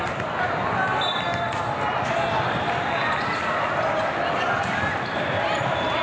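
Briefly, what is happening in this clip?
Indoor volleyball game in a large echoing hall.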